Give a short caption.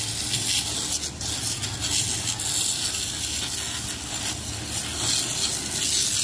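High-pressure water jet hissing and splashing against a stripped Maruti XL6 engine block as it is washed down, over a steady low hum, breaking off briefly a few times.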